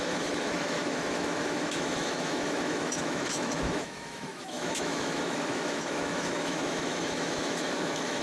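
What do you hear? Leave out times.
TIG welding arc on steel, a steady hiss and buzz.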